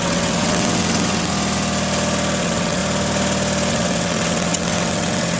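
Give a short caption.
Small garden tractor engine running steadily while pushing snow with a front blade, its pitch wavering a little at times as the load changes.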